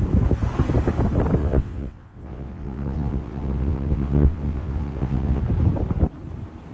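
Wind buffeting the microphone over the low rumble of a moving vehicle, gusting unevenly. The sound changes abruptly twice, dipping about one and a half seconds in and dropping quieter about six seconds in.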